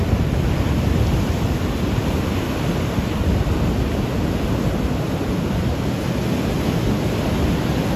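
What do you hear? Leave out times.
Ocean surf breaking and washing in over rocks and sand, a steady rushing wash, with wind buffeting the microphone.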